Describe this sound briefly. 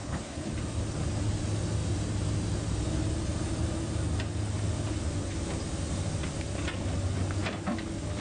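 Komatsu PC290 NLC excavator's diesel engine and hydraulics running steadily under load as its sorting grab works the wall, over the even hiss of a dust-suppression water spray.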